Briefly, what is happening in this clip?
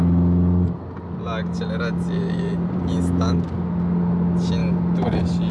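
Volkswagen Passat engine with a freshly remapped ECU, heard from inside the cabin, accelerating hard through the gears.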